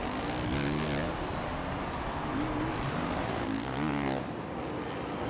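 Four-stroke supercross motorcycle engines revving hard, with two loud surges of rising and falling revs, one about half a second in and one about three and a half seconds in, over steady stadium noise.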